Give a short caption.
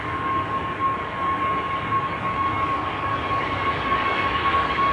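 Jet aircraft engines going past.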